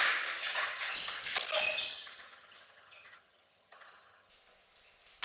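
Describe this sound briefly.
Table tennis rallies: the celluloid ball clicking in quick succession off the table and the players' rubber-covered bats, each hit a short sharp ping.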